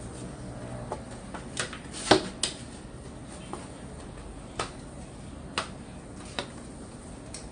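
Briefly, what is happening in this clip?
About a dozen light knocks and clicks at irregular intervals over a quiet room.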